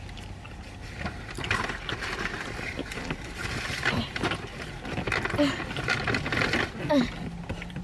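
Close-up chewing and mouth sounds of someone eating a sauced chicken wing: a run of wet smacks and clicks as she bites and chews.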